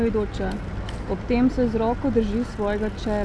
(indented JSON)
{
  "title": "cankarjeva cesta, ljubljana - street reading-fragment 2",
  "date": "2013-06-07 19:06:00",
  "description": "this sonorous fragment is part of Sitting by the window, on a white chair. Karl Liebknecht Straße 11, Berlin, collection of 18 \"on site\" textual fragments ... Ljubljana variation\nSecret listening to Eurydice 10, as part of Public reading 10",
  "latitude": "46.05",
  "longitude": "14.50",
  "altitude": "310",
  "timezone": "Europe/Ljubljana"
}